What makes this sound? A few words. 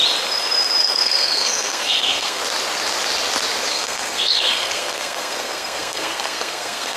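bird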